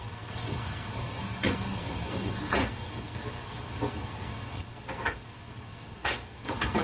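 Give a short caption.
Table saw running and ripping hardwood boards lengthwise into strips, a steady blade whine over the hiss of the cut.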